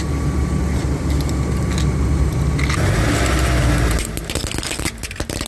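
Car running with a steady low rumble as the tyre rolls forward on asphalt. From about four seconds in, a rapid run of sharp cracks as a plastic phone holder with a suction-cup base is crushed under the front tyre.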